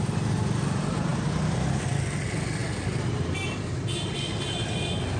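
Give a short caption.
Busy street traffic: motorcycle engines running and passing at low speed, with crowd chatter.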